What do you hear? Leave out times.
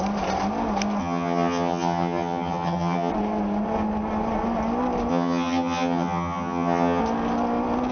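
Peugeot 205 Rallye's four-cylinder engine driven hard on a rally stage, heard from inside the cabin: it runs at high revs, rising and falling as the car accelerates and slows.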